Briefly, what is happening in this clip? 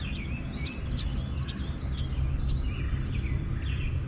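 Songbirds chirping and trilling on and off throughout, over a steady low rumble.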